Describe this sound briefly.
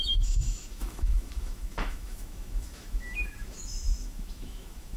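Birds chirping faintly in the background: a few short high calls scattered through, over a low rumble.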